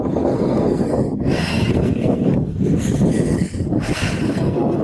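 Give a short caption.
Wind rumbling on the microphone of someone walking.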